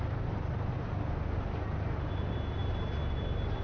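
Busy city street ambience: a steady low rumble of traffic. A faint, thin high tone sounds from a little past halfway to near the end.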